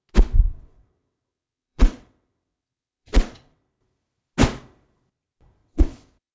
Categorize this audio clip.
Sound effects > Human sounds and actions